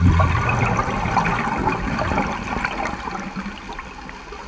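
A diver's exhaled bubbles rumbling and gurgling underwater. The burst starts suddenly and fades over about four seconds.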